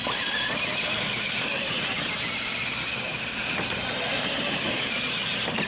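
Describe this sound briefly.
Radio-controlled monster trucks racing, their electric motors and gearing giving a steady high whine.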